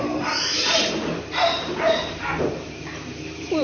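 Wild boars giving a few short grunts and squeals as a boar tries to mount a sow.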